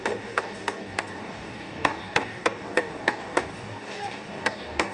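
Wooden mallet striking a carving chisel held in a wooden bowl blank, hollowing it out. Sharp knocks come about three a second in runs of three or four, with brief pauses between the runs.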